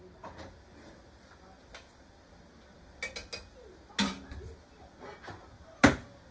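Pots and a pot lid handled on a stovetop: scattered knocks and clinks of cookware being set down and moved, with the loudest knock about five and a half seconds in.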